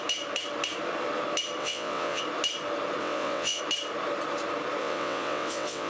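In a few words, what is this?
hammer and anvil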